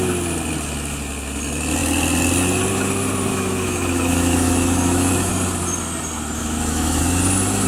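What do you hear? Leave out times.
Caterpillar D6R XL bulldozer's diesel engine running hard as the blade pushes earth and fallen timber. Its pitch sags and recovers several times as the engine is loaded, with a faint high whine rising and falling along with it.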